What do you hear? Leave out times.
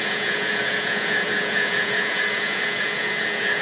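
Bandsaw running steadily, its blade ripping lengthwise through a thick bark-covered log section held against the fence.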